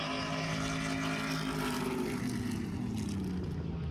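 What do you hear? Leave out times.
Stadium Super Truck V8 engines running hard on the circuit.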